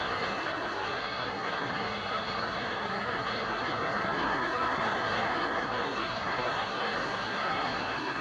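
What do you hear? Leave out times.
SWM RS650R's single-cylinder engine running under way on a gravel road, with steady wind and tyre noise.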